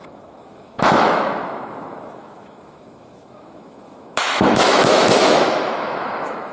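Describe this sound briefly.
Gunfire in a firefight.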